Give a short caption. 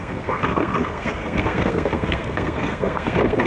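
Footsteps of a hang-glider pilot walking over dry leaves and stony ground while carrying the glider, an uneven run of steps, with wind buffeting the glider-mounted microphone.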